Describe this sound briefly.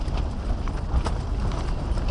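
Storm wind buffeting a dome tent, heard from inside: a loud, low rumble of wind with the tent fabric flapping and snapping irregularly.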